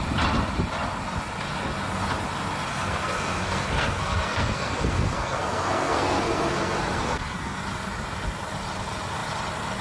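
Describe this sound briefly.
Diesel engines of several tracked hydraulic excavators running steadily, with a few sharp metallic clanks from the work on the toppled rail cars.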